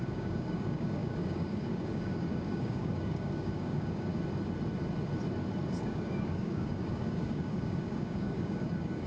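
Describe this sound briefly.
Steady cabin noise of a Boeing 737-800 in flight: the rumble of its CFM56 engines and the rush of air along the fuselage, heard at a window seat, with a faint steady high whine above it.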